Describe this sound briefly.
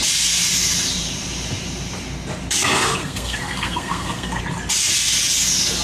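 Stainless-steel train toilet flushing: a hiss of rinse water.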